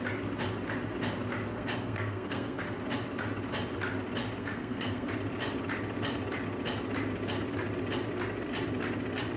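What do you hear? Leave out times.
Stone flour mill grinding wheat.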